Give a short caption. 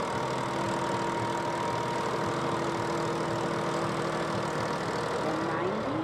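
Volvo BM 350 tractor engine running steadily under load as it drags a weight-transfer pulling sled.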